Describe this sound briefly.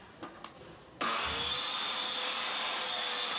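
A few light knocks as a wooden plank is handled.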